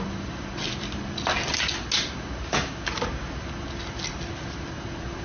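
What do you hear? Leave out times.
Kitchen tongs clicking and tapping against a pot as baked chicken pieces are lifted and turned in thick tomato gravy: a scatter of short, sharp clicks, about eight in all.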